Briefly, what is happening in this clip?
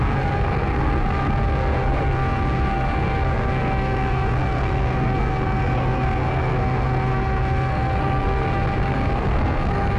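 Electric motor and propeller of a Parkzone Icon A5 model seaplane in flight, heard from its onboard camera: a steady whine over loud wind rush on the microphone.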